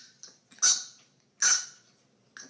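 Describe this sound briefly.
French bulldog puppy barking: about six sharp, high-pitched yaps at uneven intervals, with a couple of fainter ones between.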